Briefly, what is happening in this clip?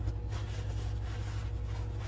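Paper towels rubbing and scraping in a dishwasher's sump as standing water is mopped out.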